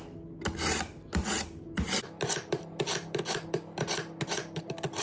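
Hollow-edge kitchen knife drawn again and again through a pull-through knife sharpener, a rasping scrape with each pull. The first few strokes are slower and longer, and from about two seconds in they come quicker and shorter, about three or four a second. The blade has gone dull and is being sharpened.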